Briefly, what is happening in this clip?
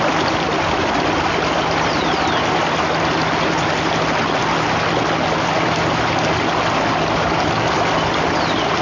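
Small woodland stream running high after heavy rain, rushing and burbling over a submerged log in a steady wash of water noise.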